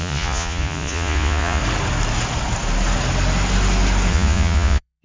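1989 Toyota pickup 4x4's engine running as the truck drives slowly past, a steady low engine hum under an even rushing noise. The sound cuts off abruptly near the end.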